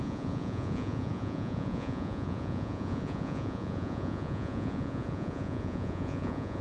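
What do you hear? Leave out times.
Sightseeing boat running steadily under engine on the harbour, an even low drone with a constant rush of water and air noise and a faint high whine above it.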